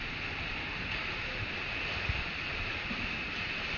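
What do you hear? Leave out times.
Indoor pool hall ambience: a steady wash of water noise from swimmers splashing and churning the water, with a few faint knocks.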